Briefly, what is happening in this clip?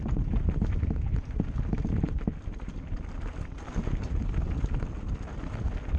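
Wind buffeting the camera's microphone while riding a mountain bike, over the crunch of tyres on loose gravel and many small rattles and knocks from the bike over the rough trail.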